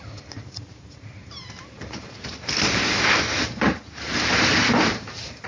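Kitten meowing loudly twice, each call about a second long, with faint small mews before them.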